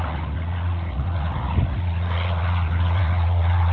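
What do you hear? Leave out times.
Single-engine propeller light aircraft at full takeoff power, a steady engine and propeller drone.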